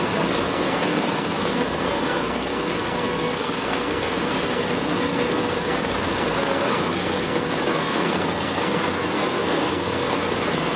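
Excursion boat under way: its engine running steadily with the rush of water along the hull.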